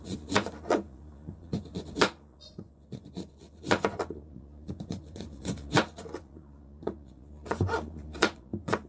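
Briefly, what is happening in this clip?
Kitchen knife slicing a white onion into rings on a cutting board.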